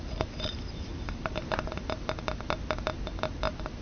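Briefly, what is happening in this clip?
Light taps on a large spiky seashell held in the hand, faint and crisp. Scattered single taps come first.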